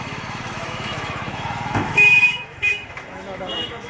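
A vehicle horn honks twice about two seconds in, a longer beep and then a short one, over a nearby engine running and general street noise.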